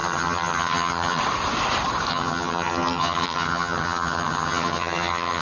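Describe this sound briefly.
Wind rushing over the microphone of a camera carried downhill on a ski slope, mixed with the hiss and scrape of sliding over snow.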